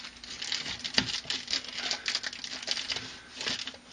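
Irregular scraping and rasping strokes from a hand tool working the edges of a small access hole cut in drywall.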